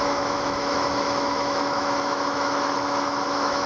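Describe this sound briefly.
Electric radiator cooling fan of a 2003 Mercedes-Benz C240 stuck on high speed, a very loud, steady whir with a hum, almost like a turbine. The mechanic puts it down to a bad engine control module; a faulty mass airflow sensor can cause the same.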